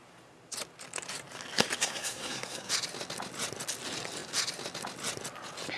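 A crumpled sheet of paper being unfolded and smoothed out by hand, crinkling and crackling, starting about half a second in and stopping just before the end.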